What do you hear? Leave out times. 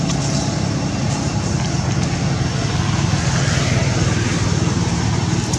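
Steady low hum of an engine running at an even speed.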